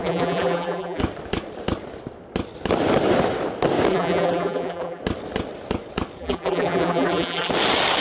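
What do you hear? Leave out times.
A "Lion" 60-shot, 25 mm fireworks cake firing in rapid volleys, with shot after shot launching and bursting into sharp bangs and crackle.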